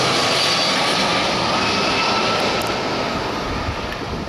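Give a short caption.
Boeing 767-300ER jet engines on final approach, flying low past.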